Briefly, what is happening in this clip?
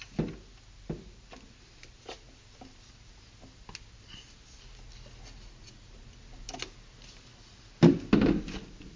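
Socket and long ratchet on the serpentine belt tensioner of a GM 3800 V6: scattered metallic clicks and knocks as the tool is fitted and worked.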